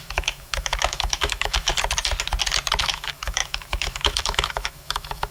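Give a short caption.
Typing on an HHKB Pro 2 keyboard with stock, unlubricated Topre switches.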